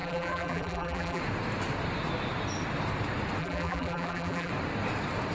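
Steady city street traffic noise heard from the open top deck of a moving double-decker tour bus.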